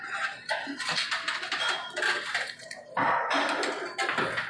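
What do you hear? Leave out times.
Quarters clinking and clattering in a coin pusher machine: many quick, irregular metallic clicks.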